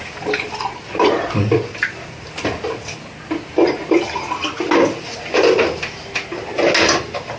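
Water poured from a plastic pitcher into a drinking glass, then a scatter of short gulps and glass knocks as water is drunk from glasses.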